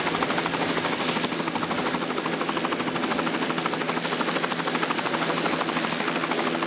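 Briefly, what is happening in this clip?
Light two-bladed turbine helicopter running close by.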